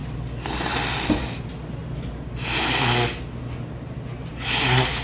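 A man blowing his nose into a paper tissue: three short rushing blows about two seconds apart, the last two the loudest.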